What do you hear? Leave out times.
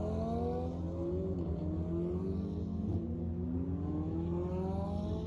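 Supercars accelerating past one after another, their engines revving up through the gears in repeated rising sweeps that drop at each shift, over a steady low engine rumble that runs throughout.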